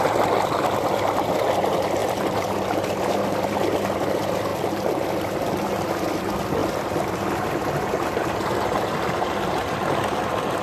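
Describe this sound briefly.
Tubewell water gushing steadily from an outlet pipe into a concrete tank, a dense splashing rush.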